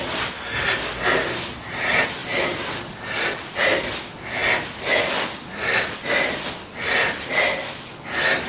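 A man breathing hard from exertion in quick, rhythmic breaths, about two a second, fairly faint.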